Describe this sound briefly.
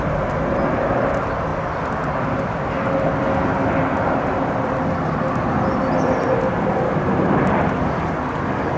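Airbus A321neo airliner with CFM LEAP-1A turbofan engines passing overhead on approach, landing gear down.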